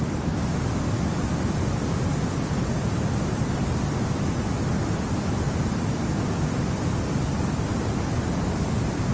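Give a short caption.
Pink noise: a steady, unchanging rushing hiss, heaviest in the low end and thinning toward the highs.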